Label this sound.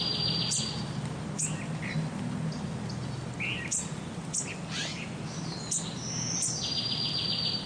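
bird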